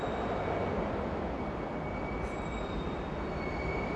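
Steady city background noise: an even hiss and low rumble, with faint thin high-pitched whines that come and go.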